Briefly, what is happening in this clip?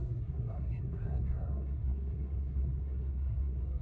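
Car engine and tyre rumble heard from inside the cabin at low parking-lot speed.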